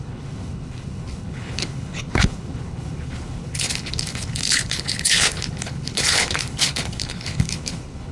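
A single sharp tap, then a trading card pack's wrapper being torn open and crinkled for about four seconds.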